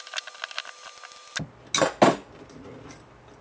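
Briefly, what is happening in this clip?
A wrench working the screw of a small gear puller on a shop vac motor's armature shaft, a fast run of metal clicks.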